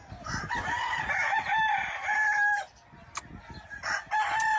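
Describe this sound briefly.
Game roosters crowing one after another, about eight crows in all, some loud and some fainter.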